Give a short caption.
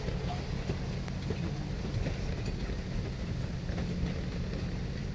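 Small tourist ride-on train running steadily, heard from aboard: a low, even engine drone with the rumble of the carriages rolling along.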